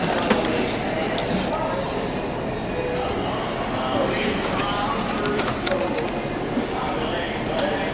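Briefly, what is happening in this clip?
Indistinct voices of people talking in a shop, with light clicks and rustles as clothes on hangers and their price tags are handled.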